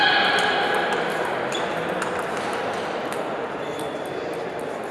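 Table tennis hall between points: scattered sharp clicks of celluloid-type ping-pong balls over a steady, echoing hall din. A short tonal squeak or call sounds right at the start.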